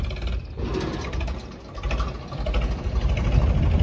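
Tractor diesel engine running, with a fast pulsing beat, getting louder toward the end.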